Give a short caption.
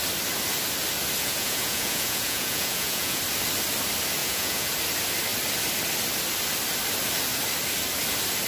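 Loud, steady rush of a waterfall heard from right beneath the falling water, with spray splashing close by.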